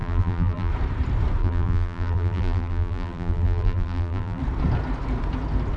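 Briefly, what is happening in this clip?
Steady rushing wind and road noise from riding a bicycle with an action camera, a constant low rumble, with street traffic faintly in the background.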